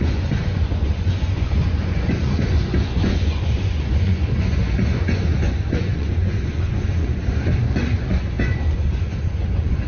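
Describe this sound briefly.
Loaded coal hopper cars rolling past at close range: a steady rumble of steel wheels with sharp clicks and clanks as they cross rail joints.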